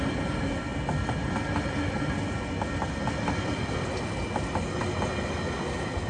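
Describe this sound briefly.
TasRail freight train rolling past.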